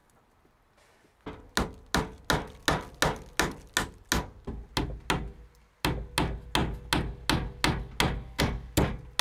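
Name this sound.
hatchet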